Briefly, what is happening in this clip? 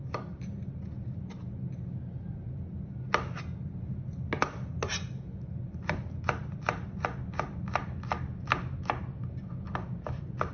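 Cleaver-style knife chopping garlic on a plastic cutting board.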